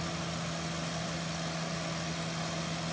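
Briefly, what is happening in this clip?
Caterpillar D6N crawler dozer's 3126B six-cylinder diesel running steadily while parked.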